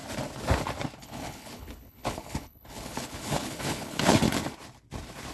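Clear plastic bag crinkling and tearing as it is pulled open by hand, in irregular rustling bursts, loudest about three and a half seconds in.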